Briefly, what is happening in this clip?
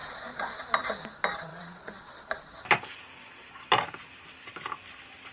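Fried rice coated with sweet soy sauce sizzling in a non-stick wok while a spatula stirs and scrapes it, with a few sharp knocks of the spatula against the pan.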